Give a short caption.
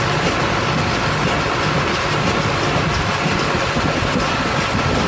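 Earthquake-simulator truck's shaking platform running: a steady mechanical hum with scattered knocks and rattles.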